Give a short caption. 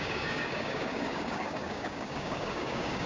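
Intermodal freight train cars loaded with double-stacked containers and highway trailers rolling past: a steady noise of steel wheels on the rails with clickety-clack over the joints.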